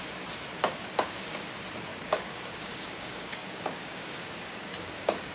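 Ground pork and vegetables sizzling in a black steel wok over a gas flame, stirred with a metal spatula. The spatula clanks sharply against the wok about eight times at uneven intervals.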